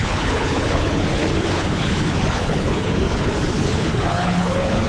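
Wind of tornadoes: a loud, steady rushing noise with no let-up. A few faint held tones come in near the end.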